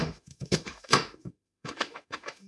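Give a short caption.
Chef's knife chopping an onion on a plastic cutting board.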